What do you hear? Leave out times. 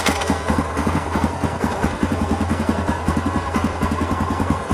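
A few short knocks.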